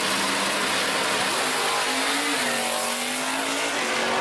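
Drag-race cars, including a 1968 Pontiac GTO drag car, accelerating hard down the strip at full throttle. The engine pitch climbs, dips about halfway through as it shifts gear, then climbs again under a dense, loud roar.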